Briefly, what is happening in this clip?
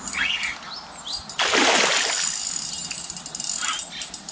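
A hooked asp splashing at the surface as it is played in close to the bank: several separate short splashes.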